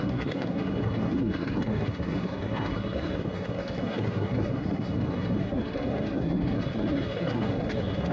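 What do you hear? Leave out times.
Steady road and traffic noise heard from an open three-wheeled rickshaw riding along a city street.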